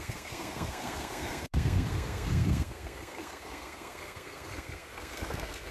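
Wind buffeting the microphone over the faint wash of shallow sea water lapping on sand, with stronger gusts at the start and from about one and a half to two and a half seconds in. The sound cuts out for an instant just before the second gust.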